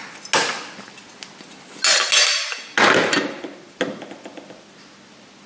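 A hard drive being handled and set into a TiVo's hard drive carrier: about five sharp knocks and clatters, the loudest two close together about one and a half seconds in and another a second later.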